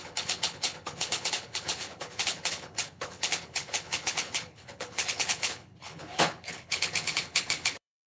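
Manual typewriter keys clacking in quick runs, with a short pause and one heavier clack about six and a half seconds in before the typing resumes.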